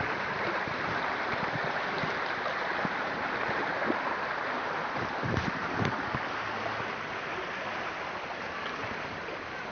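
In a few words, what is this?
stream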